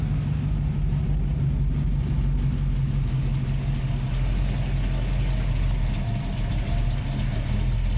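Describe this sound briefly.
Engines of classic muscle cars and hot rods driving slowly past one after another, with some revving.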